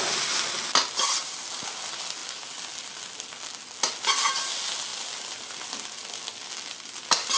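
Fried rice sizzling in a hot wok while it is stirred and turned with a ladle and spatula: a steady sizzle with scraping strokes and a few ringing clinks of the utensils.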